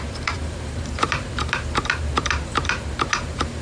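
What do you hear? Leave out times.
Typing on a custom HHKB-layout mechanical keyboard fitted with ZealPC Zilent V2 silent tactile switches: quick runs of damped keystrokes.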